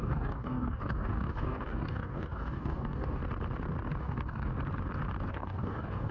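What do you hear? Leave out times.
Racing kart engine running hard, heard onboard, its note rising and falling as the kart slows and picks up speed through the corners, over a steady rush of wind and water spray on the wet track.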